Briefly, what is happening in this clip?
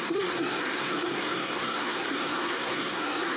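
Steady rush of running water in the polar bear's pool, holding unchanged throughout.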